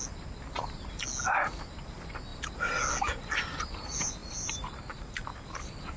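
Close chewing and wet mouth clicks of a person eating rice and pork, with a brief louder smack about one and a half seconds in. Under it runs a steady high insect drone with short high chirps repeating every half second or so.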